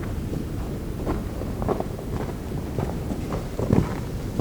Berlin: Vermessungspunkt Friedel- / Pflügerstraße - Klangvermessung Kreuzkölln ::: 16.12.2010 ::: 01:17